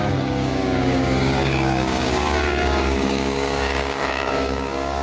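Motorcycle engines revving as bikes ride through a hairpin curve, the pitch rising and then falling in the middle as they pass.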